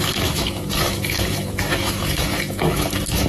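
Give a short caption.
Chopsticks stirring cut green peppers through egg batter in a ceramic bowl: faint, irregular small clicks and wet rustling of the vegetables, with the chopsticks now and then tapping the bowl.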